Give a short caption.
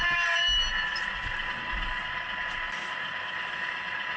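LokSound sound decoder in a model diesel locomotive, playing its diesel engine sounds through the locomotive's small speaker as it runs along the layout.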